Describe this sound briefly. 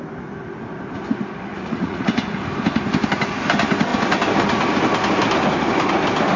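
LEGO train running past on plastic LEGO track: a motor hum with rapid clicking of the wheels over the track joints.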